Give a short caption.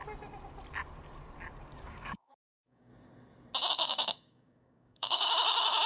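Chickens calling: loud, harsh crowing-like calls.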